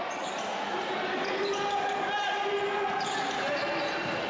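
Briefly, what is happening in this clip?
Basketball game in a sports hall: the ball bouncing on the court floor as it is dribbled, with spectators' voices and shouts echoing in the hall.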